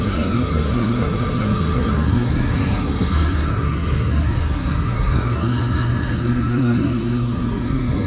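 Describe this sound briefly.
A steady hum with many even overtones under a low rumble, holding constant throughout.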